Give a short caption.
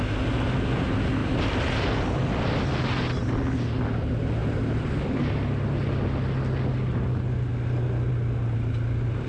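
Polaris ATV engine running under way, its pitch drifting up and down as the throttle changes, over a haze of riding noise.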